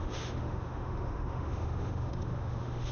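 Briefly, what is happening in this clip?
Tree-climbing gear in use: boots stepping onto metal climbing sticks and rope aiders, giving scattered clicks, knocks and scrapes against the trunk, over a steady low rumble.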